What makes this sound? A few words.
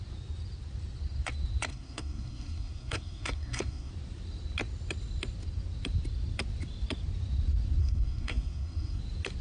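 knife chopping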